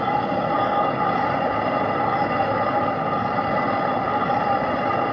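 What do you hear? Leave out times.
Hand-turned stone quern grinding wheat into coarse broken wheat.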